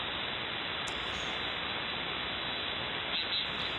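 Steady hiss of HF band noise from a software-defined radio receiver tuned to the 75-metre band with no station transmitting, the dead air between two operators' overs. The hiss is even and dull, with its treble cut off sharply by the receiver's filter.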